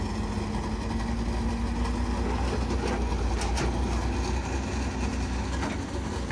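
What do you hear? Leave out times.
Compact hydraulic excavator digging.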